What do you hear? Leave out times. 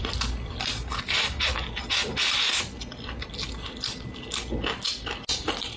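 Close-miked eating of braised pork and rice: wet chewing with crunches and lip smacks in quick succession. Several longer slurps come as food is sucked in from the bowl's rim.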